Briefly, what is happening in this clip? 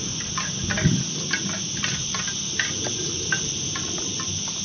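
A steady, high-pitched chorus of insects calling outdoors.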